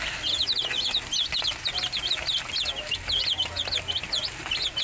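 A brood of young chicks peeping continuously, many short high chirps a few per second, overlapping one another.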